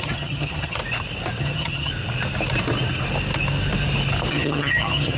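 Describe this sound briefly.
4x4 truck creeping over a rough dirt trail.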